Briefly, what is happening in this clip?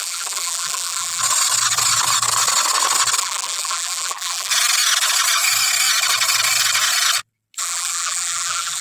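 Toy tractor's wheels spinning and scraping in loose dirt and gravel, with its small motor running: a steady, harsh scraping hiss. It cuts off abruptly to silence several times.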